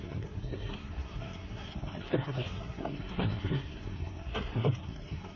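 Wind buffeting the microphone over choppy lake water, with water lapping against a boat and several low thumps in the second half.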